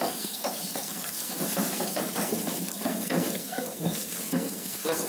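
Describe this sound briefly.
Dry wheat stubble and straw crunching and crackling under the wheels and feet as a wheeled threshing machine is pushed and dragged through the field, with scattered knocks and rattles from the machine.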